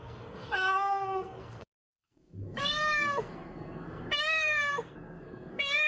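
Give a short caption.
Domestic cat meowing repeatedly.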